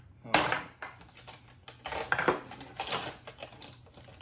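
Ratchet wrench worked by hand: the metal ratchet mechanism clicks and the loose parts rattle in three short bursts, the rattle coming from play in the head and adapter.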